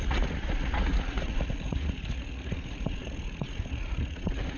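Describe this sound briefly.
Cannondale Habit carbon mountain bike riding fast down dirt singletrack, heard from an onboard camera: steady wind rumble on the microphone and tyres rolling over dirt, with frequent clicks and rattles from the bike as it hits bumps.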